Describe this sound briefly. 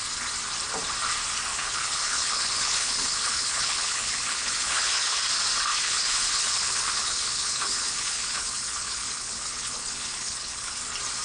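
Flour-coated chicken tenderloins frying in a pan of canola oil.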